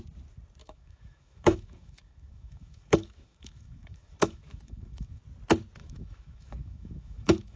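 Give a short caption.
An axe chopping into a dead log, knocking out wood chips.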